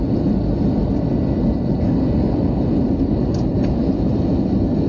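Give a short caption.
Steady airliner cabin noise: the even rumble of jet engines and rushing air heard from inside the passenger cabin, with a faint low hum that fades and returns.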